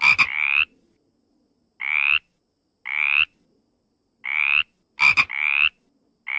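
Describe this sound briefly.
Water frog (Pelophylax) croaking.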